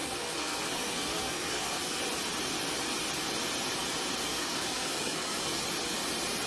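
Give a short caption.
Boeing 747's hydraulic system running during a landing gear retraction test on jacks: a constant loud rushing whine with several steady tones and no distinct clunks.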